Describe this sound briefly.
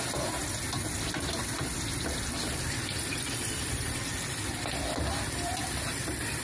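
Pre-cooked chicken pieces deep-frying in hot oil in a wok, a steady sizzle, fried until dry. Occasional sharp clicks and knocks come through as a slotted spatula turns the pieces in the pan.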